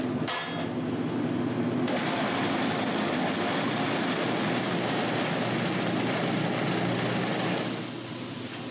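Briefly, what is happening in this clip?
A few knocks and clicks.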